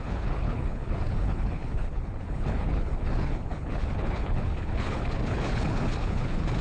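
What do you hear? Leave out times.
Storm wind buffeting the microphone in heavy gusts over the rush of heavy surf breaking on a rocky shore.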